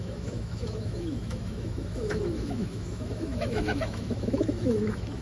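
Domestic pigeons cooing, several birds at once, low rising-and-falling coos repeating and overlapping.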